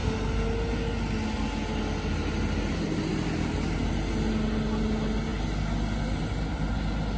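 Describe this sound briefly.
Kobelco SK200 hydraulic excavator's diesel engine running steadily while the bucket digs mud in a ditch, with a pitched hum that rises out of the drone and fades several times.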